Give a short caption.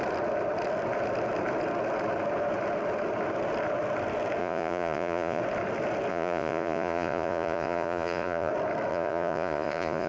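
Steady, unbroken noise of a running vehicle.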